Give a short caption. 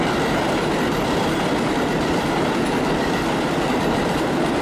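R188 subway train running along the track, heard from on board: wheel and rail noise with the clickety-clack of rail joints.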